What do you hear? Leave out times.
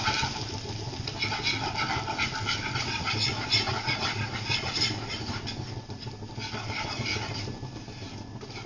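Wire whisk stirring and scraping around a non-stick frying pan in quick, irregular strokes, with a couple of brief pauses, as flour is whisked into melted butter to cook a roux for white sauce.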